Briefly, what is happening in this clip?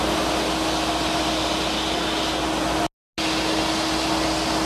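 HBM sandblasting cabinet in use: the compressed-air blast gun hisses steadily as abrasive is blasted at a part, over a steady hum.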